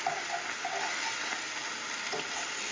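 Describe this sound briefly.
Ham slices sizzling steadily in a hot cast-iron skillet, with metal tongs scraping and clicking against the pan as the slices are turned.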